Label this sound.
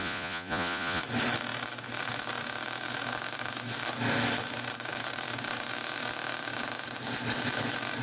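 MIG welder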